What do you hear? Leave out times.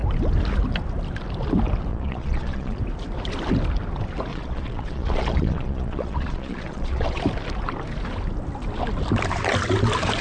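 Wooden canoe paddles dipping and pulling through calm sea water, with water rippling along the open canoe's hull.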